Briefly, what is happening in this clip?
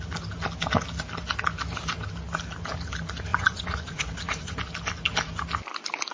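A dog eating soupy wet canned food from a plastic bowl: steady wet chewing with many quick clicks and smacks.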